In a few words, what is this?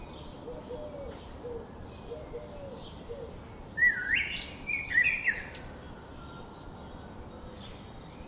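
birds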